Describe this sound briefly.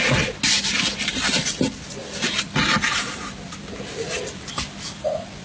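Scratchy rustling and handling noise.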